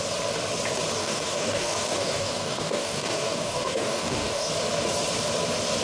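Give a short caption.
Pork bones sizzling in oil in a steel wok, stirred with a metal ladle that scrapes and clinks against the pan now and then. The bones are being seared until their outer layer crisps, before water goes in.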